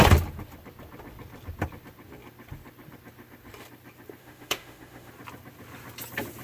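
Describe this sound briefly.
Knocks and clattering of a refrigerator door and the items on its shelves being handled.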